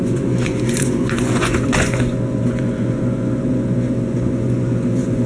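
Plastic trading-card binder pages crinkling and clicking as they are handled, a handful of short sharp rustles in the first two seconds, over a steady low electrical hum.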